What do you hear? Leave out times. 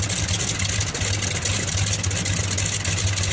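Pratt & Whitney R-985 Wasp Junior nine-cylinder air-cooled radial aircraft engine running steadily with its propeller turning, warming up just after a cold start.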